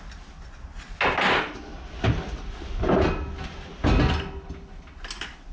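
Bicycle wheel and loose hub axle being handled: about five knocks and clunks roughly a second apart, with a short metallic ring after the fourth. The loudest come near the middle.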